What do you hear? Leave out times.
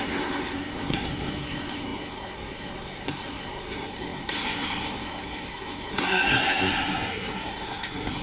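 Indoor badminton rallies: sharp racket strikes on the shuttlecock and short squeaks of players' shoes on the court mat, over a constant murmur of crowd and hall noise.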